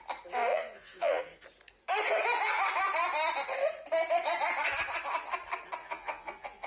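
A toddler laughing loudly around a pacifier in rapid runs of ha-ha pulses. A short lull comes about one and a half seconds in, then a long unbroken run of laughter.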